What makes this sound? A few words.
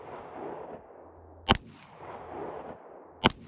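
handgun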